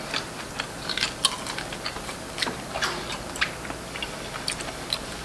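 Close-up chewing and gnawing of meat off a bone-in ribeye steak bone, heard as a scattered run of short clicks and mouth sounds.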